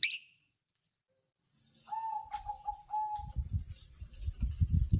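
A bird calling faintly: a short high chirp just after the start, then a quick run of notes on one steady pitch. Low muffled thumps and rumbles fill the second half.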